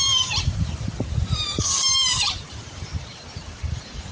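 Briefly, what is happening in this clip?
Northern lapwing calling.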